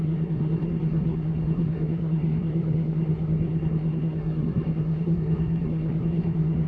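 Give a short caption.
Airbus A318's CFM56 turbofan engines, heard from inside the cabin beside the wing. They first run at a steady idle hum.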